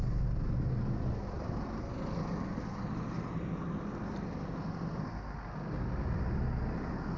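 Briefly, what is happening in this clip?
Ataman A09304 midibus's diesel engine rumbling steadily.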